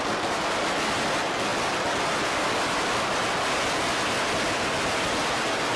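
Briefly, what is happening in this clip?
A long string of firecrackers going off in one continuous, dense crackle of rapid bangs, with a few momentary lulls.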